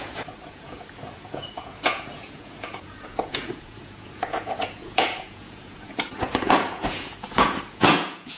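Scattered clicks and clunks of a Yamaha Tenere 700's rider seat being fitted: plastic and metal knocking as the seat is set onto its mounts and pressed into place, with the loudest knocks near the end.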